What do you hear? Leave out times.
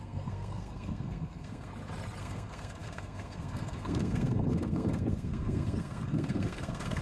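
Diesel tractor engine running, pulling a loaded trolley.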